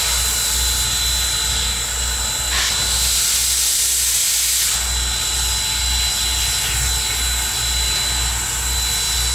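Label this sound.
steam locomotive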